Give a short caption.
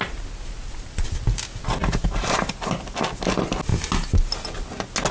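Small hex driver backing screws out of a 1.0 beadlock wheel: faint, irregular clicks and scrapes of the driver bit in the screw heads and the screws, with fingers handling the wheel.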